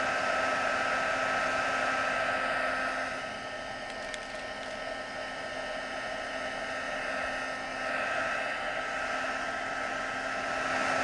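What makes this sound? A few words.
heat gun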